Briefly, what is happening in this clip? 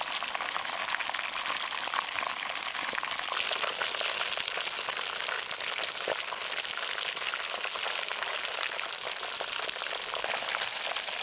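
Whole fish frying in hot oil in a pan: a steady sizzle thick with fine spitting crackles.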